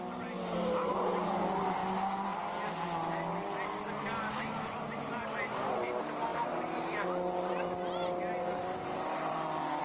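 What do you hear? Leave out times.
Several rallycross race cars' engines racing around the circuit, their notes overlapping and rising and falling as they rev, change gear and pass.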